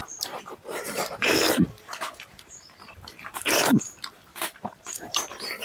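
Close-up mouth sounds of eating rice and chicken curry by hand: two louder slurps, about one and a half and three and a half seconds in, as food is sucked off the fingers, with faint lip smacks and clicks between.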